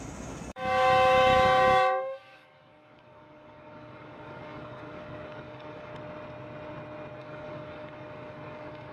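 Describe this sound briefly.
Diesel locomotive hauling a passenger train, its engine rumble growing louder as it draws near and passes, with wheels clicking over the rail joints.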